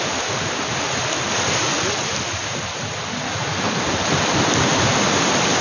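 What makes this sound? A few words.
waves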